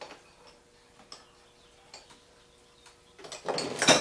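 Hand tools and metal parts being handled on the moped: a few light clicks and knocks about a second apart, then a louder scraping rattle lasting about a second near the end.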